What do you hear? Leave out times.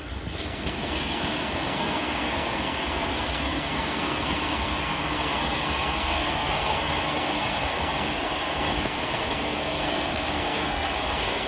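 Shinano Railway 115-series electric train running, heard from inside the carriage.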